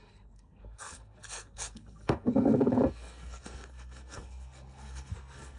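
A corroded starter-wire ring terminal being handled and rubbed clean with a paper towel: light rubbing and scraping of paper and wire, with a sharp click a little over two seconds in followed by a brief low hum.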